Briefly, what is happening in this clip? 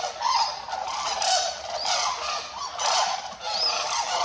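A flock of red-crowned cranes calling, many calls overlapping continuously.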